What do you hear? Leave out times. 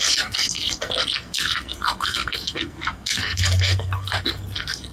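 Close-miked eating of Thai pork noodle soup.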